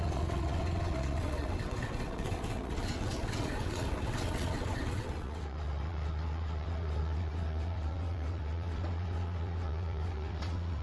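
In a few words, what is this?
tractor engine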